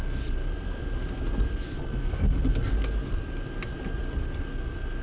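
Lada Niva Bronto off-roader running, heard from inside the cabin: a steady low rumble with a thin, steady high tone over it and a few faint light knocks.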